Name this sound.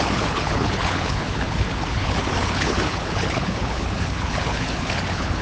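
wind and water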